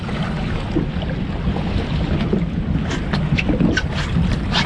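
Wind buffeting the microphone over choppy water lapping against a small boat's hull, with scattered short knocks and splashes, more of them in the second half.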